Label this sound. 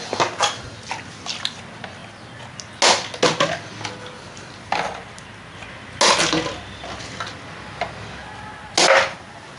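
plastic bottle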